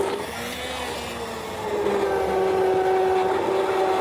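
Handheld immersion blender motor running with its blade down in a pot of thick cooked squash soup, pureeing it. A steady motor whine whose pitch wavers over the first two seconds as it works through the soup, then holds steady.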